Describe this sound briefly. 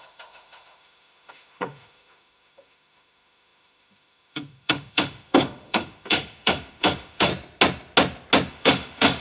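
Hammer nailing a wooden stud into a gable-end frame.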